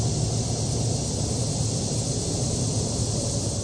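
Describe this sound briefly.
Outdoor ambience.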